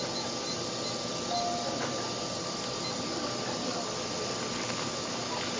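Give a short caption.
Electric mixer running steadily, with a constant motor hum and the churn of the scraper arm through a thick fudge mixture in a steel bowl.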